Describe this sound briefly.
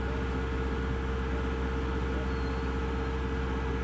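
Kubota DC-70G Plus combine harvester's diesel engine running at a steady speed, with a constant high whine over the engine note, while the grain-unloading auger feeds rice into sacks.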